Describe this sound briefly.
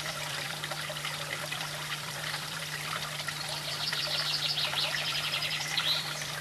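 Outdoor bird ambience over a steady hiss and a steady low hum: two spells of fast, high trilling birdsong.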